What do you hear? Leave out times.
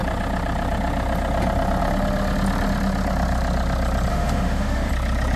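Case tractor engine running while it backs a wagon through snow.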